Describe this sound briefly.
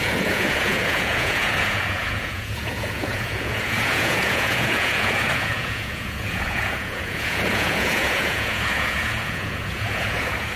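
Sea waves washing onto a beach.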